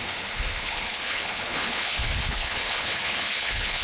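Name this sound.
frying food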